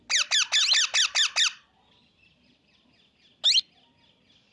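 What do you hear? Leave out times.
Young plum-headed parakeet calling.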